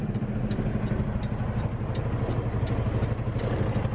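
Semi truck's diesel engine running steadily under way, a low drone heard from inside the cab, with a faint regular ticking above it.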